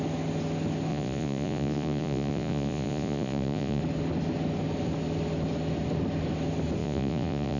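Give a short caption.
Motorboat engine running steadily while towing, with water rushing and wind buffeting the microphone.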